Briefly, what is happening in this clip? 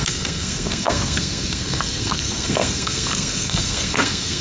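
Outdoor ambience with a steady high chirring, typical of insects.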